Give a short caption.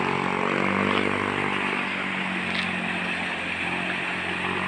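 A vehicle engine running.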